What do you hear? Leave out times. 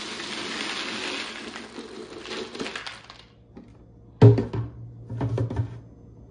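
Dried chickpeas poured from a plastic jar into a plastic bowl.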